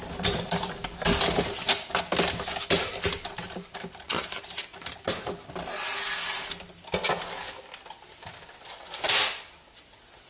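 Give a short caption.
Big Shot manual die-cutting and embossing machine being hand-cranked, its plates and an embossing folder feeding through the rollers with irregular clicks and knocks.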